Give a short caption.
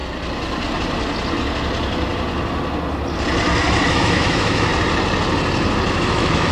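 Train on the move.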